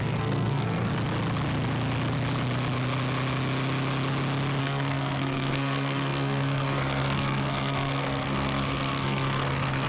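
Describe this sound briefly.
Vehicle engine running steadily while driving across soft desert sand, under a thick rushing noise.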